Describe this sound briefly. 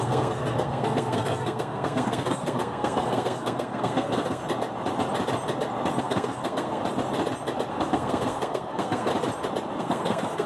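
Indian Railways passenger coaches running through at speed: a continuous noise of steel wheels on rail with clatter over the rail joints.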